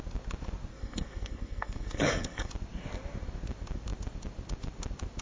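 Scattered light plastic clicks from a red handheld vacuum cleaner being handled and checked, its motor not running, with one short sniff about two seconds in.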